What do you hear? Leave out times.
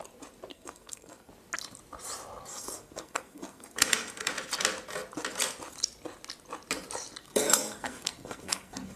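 Close-miked eating: chewing, biting and crunching food in irregular bursts, with plates and cutlery clinking now and then.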